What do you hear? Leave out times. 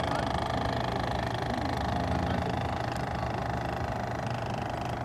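Midwest Heritage single-cylinder oscillating steam engine of a model steam boat running steadily under way.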